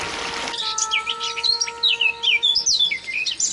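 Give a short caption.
Water of a small stream running over stones.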